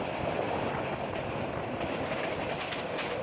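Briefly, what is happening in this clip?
Train running at speed, heard at an open carriage window: a steady rush of wheels on rails and wind, with a few sharp clicks of the wheels over rail joints.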